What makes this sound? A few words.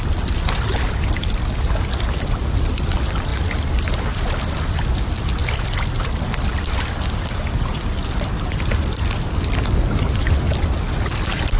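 fire and water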